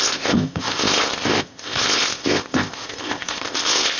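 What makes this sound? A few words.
slime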